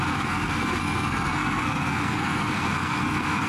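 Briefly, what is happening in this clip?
Shantui crawler bulldozer's diesel engine running steadily as the dozer pushes soil with its blade.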